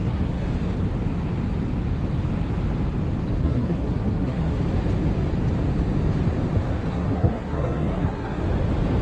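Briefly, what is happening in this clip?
Steady city street ambience in the rain: a continuous hiss over a heavy, uneven low rumble of traffic, with no single event standing out.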